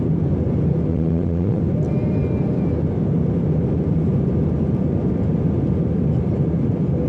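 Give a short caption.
Jet airliner cabin noise in flight: a loud, steady low drone of the engines and rushing air, heard from a window seat over the wing.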